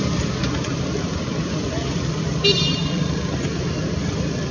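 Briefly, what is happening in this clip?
Steady low rumble of road traffic or idling engines.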